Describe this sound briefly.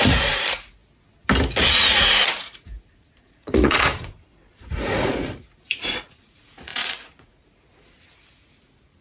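Cordless drill boring out stripped screw holes in a chipboard cabinet top so that wooden dowels can be glued in. A few short bursts of the drill come first.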